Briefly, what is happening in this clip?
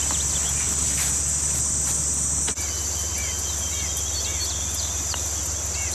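Insects chirring in a steady high-pitched drone, with a few faint short chirps over it.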